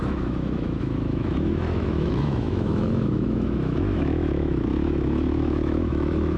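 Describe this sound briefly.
KTM 350 XC-F dirt bike's single-cylinder four-stroke engine running hard under load, its pitch rising and falling with the throttle.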